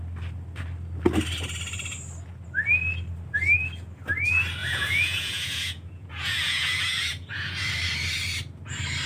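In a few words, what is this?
waterfall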